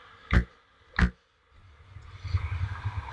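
Evenly spaced thumps, about three every two seconds, stopping a little under one and a half seconds in; then the steady low rumble of skateboard wheels rolling on asphalt.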